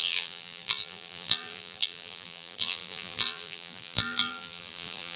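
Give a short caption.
Duck meat and fried potatoes sizzling in a metal kadai while a metal spatula stirs them, scraping and knocking against the pan in irregular strokes, some clanks ringing briefly.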